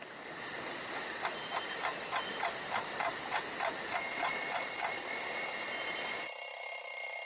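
A clock ticking at about three ticks a second. About three and a half seconds in, an alarm clock starts ringing with a steady high tone.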